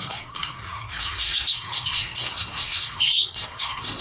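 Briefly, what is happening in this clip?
A flock of budgerigars chattering with many short high chirps and squawks.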